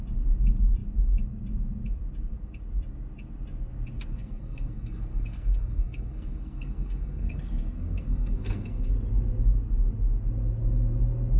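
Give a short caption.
Car cabin rumble of engine and tyres while driving on city streets.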